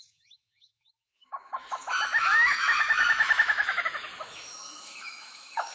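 Forest bird calling: after a quiet start with a few faint high chirps, a loud rapid run of clipped, fowl-like notes begins about one and a half seconds in, rises in pitch, then fades, and a second run starts near the end.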